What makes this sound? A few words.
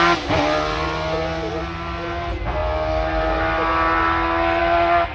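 race car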